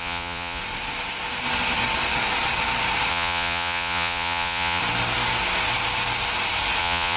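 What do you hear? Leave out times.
Electric angle grinder running continuously, its disc grinding the threaded end of a steel cylinder head bolt to a cone and cutting grooves across the threads. It gives a steady whine under a harsh grinding hiss that eases off briefly several times as the bolt is lifted from the disc.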